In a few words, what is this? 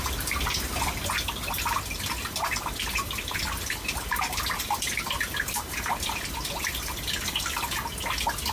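rain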